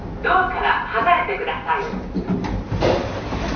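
A voice speaking briefly, then the elevator's sliding doors opening about two and a half seconds in, with a short rush of noise and a click or two as they part.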